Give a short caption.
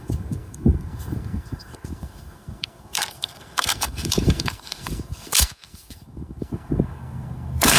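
Brass .30-06 cartridges and a steel en bloc clip for an M1 Garand being handled and loaded.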